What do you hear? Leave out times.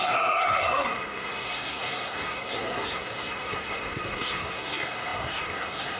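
An electric forklift's motor whining.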